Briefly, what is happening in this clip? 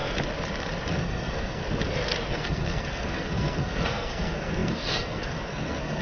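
Wind noise buffeting the microphone of a GoPro on a moving bicycle, a steady low rush as the bike rolls along a paved trail.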